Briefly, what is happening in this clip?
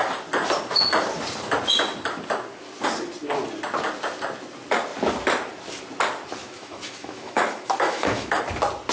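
Table tennis rallies: the celluloid-type ball clicking off bats and table in quick, uneven strokes.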